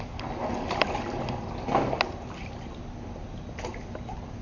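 Water sloshing and lapping against a plastic kayak hull, with a few light clicks and knocks scattered through.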